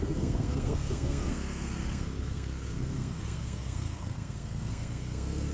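Honda Beat automatic scooter's small single-cylinder engine running at steady riding speed, heard from the seat under a low rumble of wind on the microphone.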